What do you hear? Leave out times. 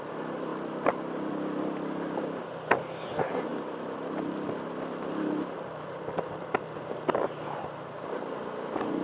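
A motor vehicle's engine running over a noisy background, with a steady hum that comes and goes, and many sharp clicks and knocks scattered throughout.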